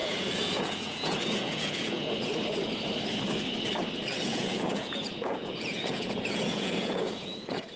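Radio-controlled monster truck driving over dirt: a steady, wavering high whine from its electric motor and gears, with scattered sharp knocks and clatter from the chassis and tyres.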